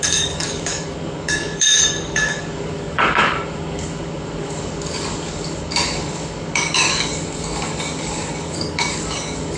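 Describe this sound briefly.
Utensils and dishes clinking and knocking against a cooking pot in scattered, irregular strikes.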